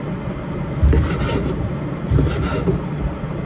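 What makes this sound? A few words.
cat, kitchen knife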